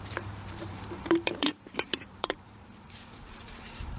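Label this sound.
aerosol spray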